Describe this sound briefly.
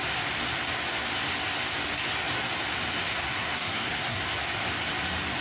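Steady heavy rainfall pouring on banana plants, an even, unbroken hiss.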